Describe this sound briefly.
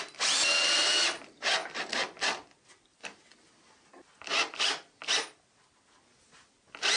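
Cordless drill/driver driving wood screws through a swivel caster's steel mounting plate into a multiplex block.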